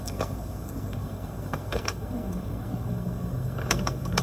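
A few faint, scattered clicks and light crinkles from the wrapped heads of two large lollipops being handled.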